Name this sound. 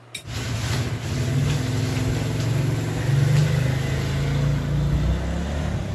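engine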